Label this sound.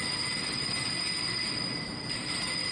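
altar bell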